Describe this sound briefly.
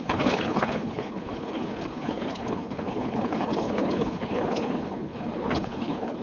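Mountain bike riding down a dirt forest trail, heard from the bike: a continuous rumble of tyres and rattling parts with scattered sharp knocks from bumps.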